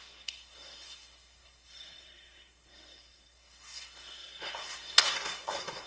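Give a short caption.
Thin steel wheelbarrow rim band clinking and scraping against metal tools as it is handled.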